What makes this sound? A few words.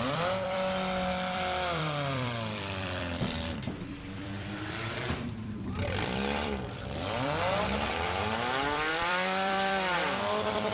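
car engine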